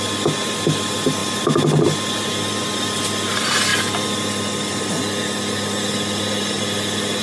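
A few sharp knocks, then a brief clatter of ringing knocks about one and a half seconds in: a silicone spatula and a stainless steel mixing bowl being handled at the end of mixing batter. A steady low hum runs underneath.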